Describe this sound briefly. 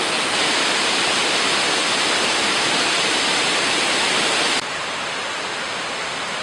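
Waterfalls and streams cascading over karst rock: a steady rush of water.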